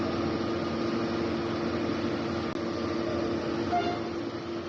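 PNR DHL 9003 diesel-hydraulic locomotive's engine running steadily at a constant pitch, a low droning hum. A short higher-pitched blip comes about four seconds in.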